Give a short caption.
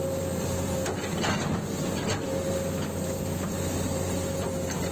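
Huina 1594 RC hydraulic excavator running: a steady whine from its hydraulic pump, with scattered clicks and scrapes as its metal tracks and bucket work in sand.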